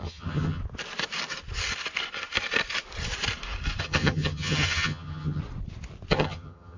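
A spade scraping through snow and flinging it aside, with crunching of snow underfoot, and one sharp knock a little after six seconds in.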